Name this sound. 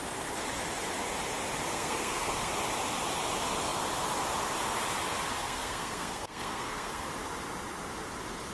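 ocean surf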